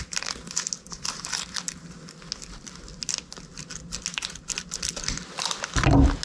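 Close-up handling noise: crinkling and rustling of plastic packaging and the clicks of a wire stripper being handled, with a louder thump about five and a half seconds in.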